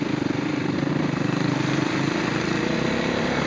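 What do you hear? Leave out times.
Off-road motorcycle engine running while riding a rough gravel track, its revs rising and falling with the throttle, with a brief louder rev late on.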